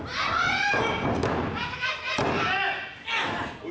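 Several dull thuds of bodies hitting the wrestling ring's canvas during a submission hold, over high-pitched yells and cries.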